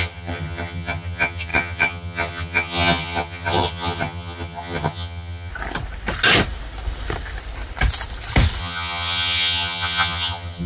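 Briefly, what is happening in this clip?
Scattered light clicks and taps with some rustling.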